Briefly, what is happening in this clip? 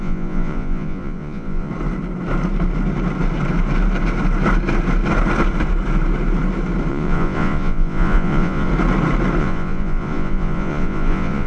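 Steady rumble of a downhill gravity kart's wheels rolling fast over asphalt, mixed with wind rushing over the microphone.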